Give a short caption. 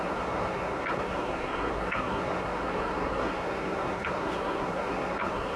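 American robin giving single short, sharp call notes, about a dozen at irregular intervals, two of them in a quick pair, over a steady faint hiss.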